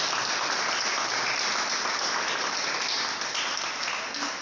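Audience applauding with steady, dense clapping that slowly dies away near the end.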